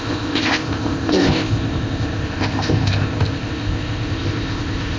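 Steady low street hum, with a few light knocks and one sharper clink about one and a half seconds in, from a steel bowl and pot as pieces of cooked paye are moved by hand between them.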